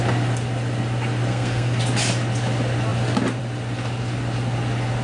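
Steady low mechanical hum, with a couple of brief soft hissing noises in the middle.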